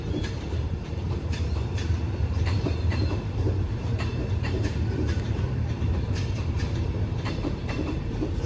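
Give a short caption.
Train of passenger coaches rolling past at slow speed, a steady low rumble with the wheels clacking repeatedly over the rail joints.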